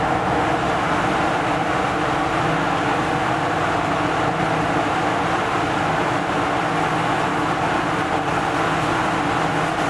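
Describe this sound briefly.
Steady roar of a commercial gas wok burner at high flame, together with the hum of the kitchen's exhaust hood fan.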